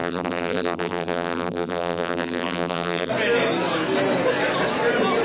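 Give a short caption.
Crowd chatter: many people talking at once in a steady, overlapping babble of conversation, with no single voice standing out.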